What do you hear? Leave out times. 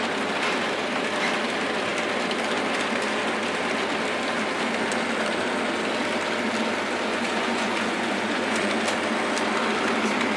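HO-scale model trains running on the layout's track.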